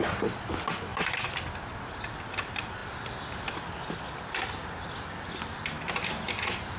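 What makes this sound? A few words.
knocks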